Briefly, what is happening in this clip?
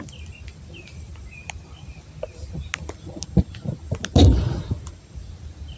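Small birds chirping now and then, with a few scattered sharp clicks and knocks.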